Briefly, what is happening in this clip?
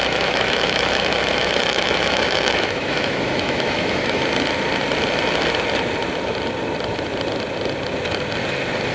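Buell 1125R's V-twin engine running under way with wind noise rushing over the bike-mounted camera.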